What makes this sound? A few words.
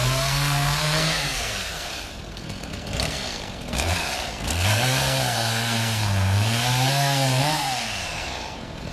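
chainsaw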